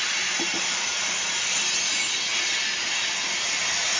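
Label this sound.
freight train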